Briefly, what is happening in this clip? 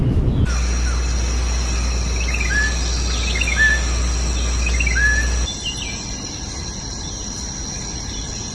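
Several different bird recordings spliced together.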